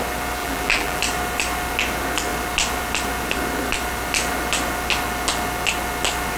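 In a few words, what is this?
clicks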